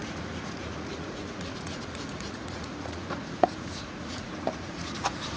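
A brush scrubbing soapy foam around a motorcycle tyre's bead on the rim, light scratchy strokes with a few short sharp clicks a little past the middle, the first the loudest, over a steady background hum.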